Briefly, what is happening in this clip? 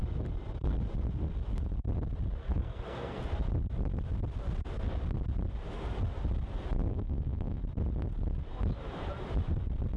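Heavy wind buffeting the microphone over the rush of sea water churning between two ships running close alongside.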